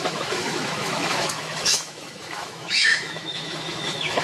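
Long-tailed macaque screeching in a scuffle: two short, sharp, high-pitched cries about a second apart, the second followed by a thin high note held for about a second.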